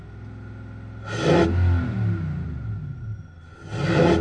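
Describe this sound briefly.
Nissan Y62 Patrol's 5.6-litre petrol V8 heard at the mouth of its 5-inch stainless snorkel, with induction sound drawn through the intake.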